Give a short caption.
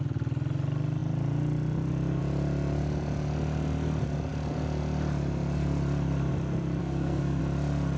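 Motorcycle engine running steadily as the bike is ridden.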